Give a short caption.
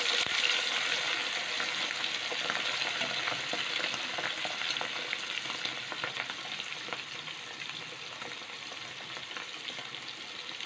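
Prawns deep-frying in hot oil in a wok.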